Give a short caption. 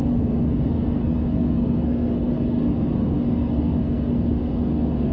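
Airbus A320's turbofan engines running at climb power after takeoff, heard inside the cabin beside the wing: a loud, steady drone with a strong hum under it.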